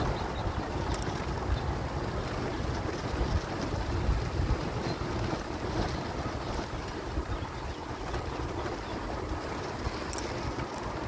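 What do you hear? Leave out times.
Steady wind rumbling on the microphone, over the noise of wheelchair wheels rolling along a rough dirt path.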